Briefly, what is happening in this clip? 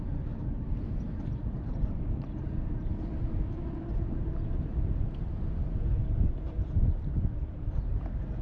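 Wind buffeting the microphone of a camera on a moving bicycle, with a steady hum running underneath that drifts slightly in pitch.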